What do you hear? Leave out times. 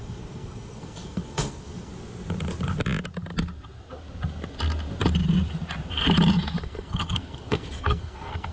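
Steady low rumble with scattered knocks, clicks and rustles from hands working around a copper pipe's brass elbow fitting and wiping it with a paper towel, checking the re-tightened joint for a leak.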